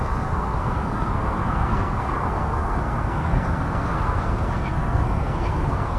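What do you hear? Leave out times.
Flock of greater flamingos gabbling and honking without a break, over a steady low rumble of wind.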